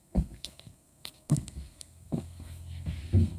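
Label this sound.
footsteps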